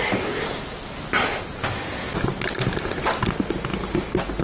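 Hotel room curtains being pushed aside by hand: soft fabric swishing, then a quick cluster of clicks and rattles about two and a half seconds in, with a few more clicks after, as the curtain slides along its rail.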